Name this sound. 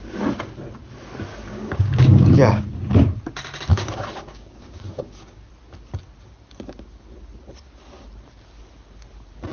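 speech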